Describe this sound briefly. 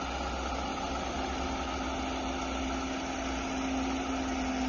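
Single-cylinder diesel engines of two-wheel walking tractors pulling loaded trailers, running steadily and growing louder as they come closer.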